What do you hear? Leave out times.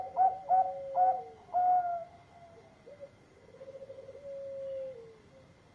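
Bangkok-strain zebra dove (perkutut) singing.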